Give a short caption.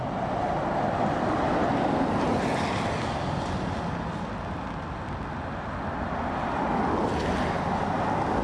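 Heavy trucks passing one after another on a wet road: diesel engines running and tyres hissing on the wet surface.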